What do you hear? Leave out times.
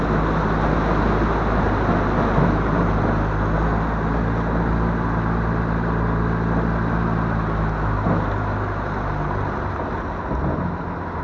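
The diesel engine of a BMY M925A2 6x6 military truck running as the truck drives, with a steady rushing of wind over the microphone on the hood.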